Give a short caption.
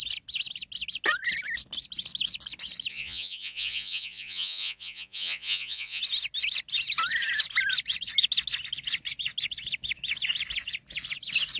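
Kingfisher nestlings begging: a continuous, rapid stream of high-pitched chirps that runs without a break.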